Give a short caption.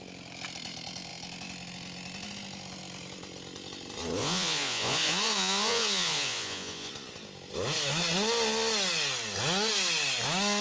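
Husqvarna 560XP two-stroke chainsaw idling steadily.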